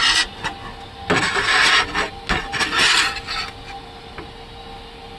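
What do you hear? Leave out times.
Rubbing and scraping as the printer's removable bed plate is handled and shifted on a countertop, in irregular bursts.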